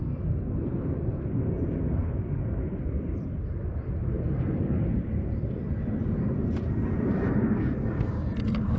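Steady low wind rumble on the microphone of a camera set on a sandy dirt trail. Footsteps crunching on the sandy path come up close from about six and a half to eight and a half seconds in.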